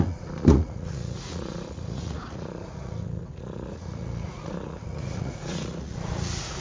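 Mother cat purring steadily, a low rhythmic rumble, while nursing her newborn kittens. A few sharp knocks come in the first second.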